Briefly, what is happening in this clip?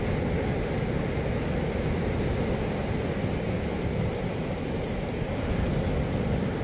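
Surf breaking and washing up a sandy beach: a steady rushing noise with a heavy low rumble and no distinct single crashes.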